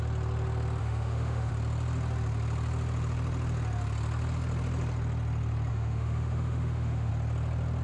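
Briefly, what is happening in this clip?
A tractor engine idling steadily.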